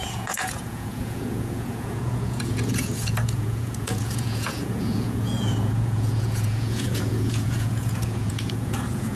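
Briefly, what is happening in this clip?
Scattered sharp clicks and light knocks of FPV quadcopter frames and propellers being handled, in small clusters.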